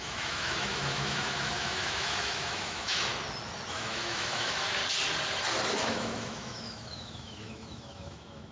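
A passing vehicle's rushing noise swells and then fades away, with a falling whine as it goes. Three sharp knocks come in the middle, the last the loudest.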